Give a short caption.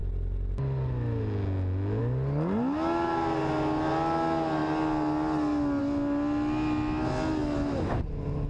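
Yamaha Apex snowmobile's four-stroke, four-cylinder engine.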